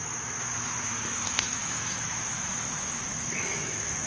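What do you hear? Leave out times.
Steady, high-pitched insect chorus with a couple of faint clicks.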